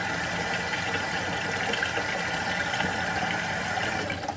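A steady, machine-like hum that drops away near the end.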